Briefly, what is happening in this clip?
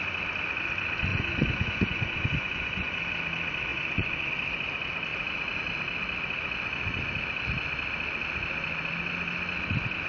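Radio-controlled scale model CAT 963B track loader working, with a steady high-pitched whine from its drive and hydraulics throughout.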